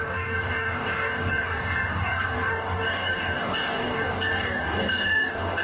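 SunRail commuter train, an MP32PH-Q diesel locomotive and bilevel coaches, passing close by: a steady engine hum, wheels clicking over rail joints, and steady high squealing tones from the wheels. A brief hiss comes about two and a half seconds in.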